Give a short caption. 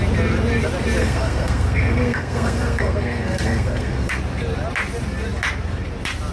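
A boat's engine running with a steady low hum under indistinct voices.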